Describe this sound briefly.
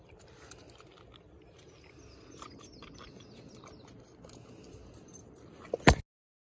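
Goat kid suckling milk from a bottle nipple: soft, faint sucking and slurping with small scattered clicks.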